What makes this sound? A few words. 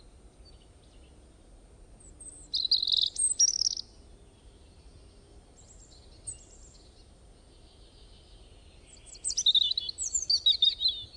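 bird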